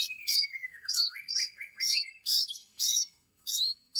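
A green leafbird (cucak ijo) singing loudly: sharp, arched whistled notes repeated about twice a second. In the first half, a lower run of quick notes falls in pitch and then climbs again.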